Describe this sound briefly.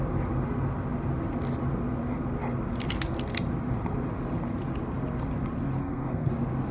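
Pencil scratching on sketchbook paper in short strokes.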